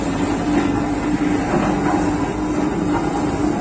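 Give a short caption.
Three-roll road roller's diesel engine running steadily with a held hum as the roller moves over loose crushed stone.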